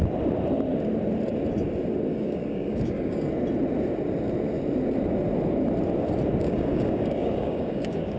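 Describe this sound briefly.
Engine running steadily.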